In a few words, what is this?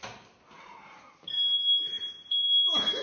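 smoke detector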